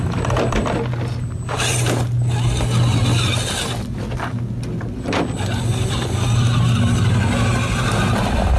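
Electric motor and geared drivetrain of an RC rock crawler whining steadily as it drives over loose gravel and climbs a dirt slope, with the tyres scrabbling on dirt and stones and a few low knocks near the end.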